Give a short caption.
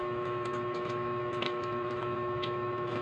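A steady, unchanging hum of several fixed tones throughout, with scattered short crisp crunches and crinkles from cheese-ring puffs being bitten and a foil snack bag being handled.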